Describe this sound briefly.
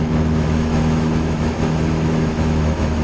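Single-engine piston airplane's engine and propeller running steadily at cruise power, heard inside the cockpit as an even drone with a low hum and a hiss of airflow.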